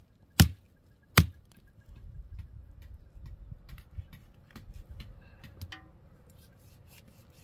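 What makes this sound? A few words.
knocking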